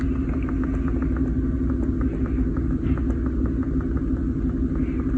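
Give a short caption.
A 5.3 L V8 (LC9) in a 2013 GMC Sierra idling steadily shortly after a start, running rich because the ECM is misreading the fuel's alcohol content. Scattered light clicks of scan-tool buttons come over the hum as items are selected.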